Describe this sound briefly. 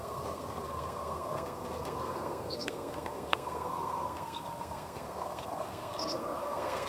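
Outdoor ambience.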